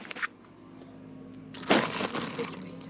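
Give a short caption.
Handling noise from an iPad being moved and pushed in among objects at close range.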